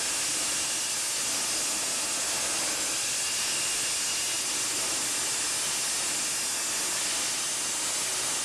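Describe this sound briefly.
Benchtop table saw ripping a wooden board stave lengthwise: the saw starts abruptly with a high whine that drops lower as the blade bites into the wood and stays down through the long cut.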